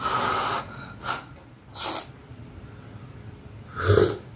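Eating sounds: instant noodles slurped in a few short, breathy bursts, then a louder slurping sip of hot coffee from a mug about four seconds in.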